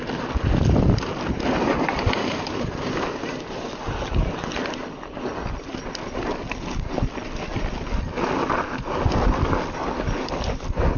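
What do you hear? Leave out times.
Mountain bike rolling down a rough dirt trail: tyres crunching over rocks and loose dirt, the bike rattling, with irregular low thumps from the bumps.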